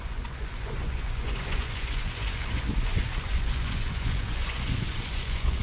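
Wind buffeting the phone's microphone, with a steady rushing hiss that gets louder about a second in.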